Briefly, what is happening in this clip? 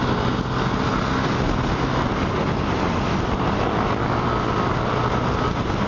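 Yamaha Aerox scooter's single-cylinder engine and drivetrain running steadily at road speed, with wind noise on the microphone.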